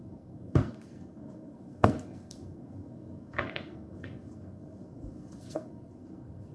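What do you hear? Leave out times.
Tarot cards being handled and laid down on a table: a few sharp taps and card snaps.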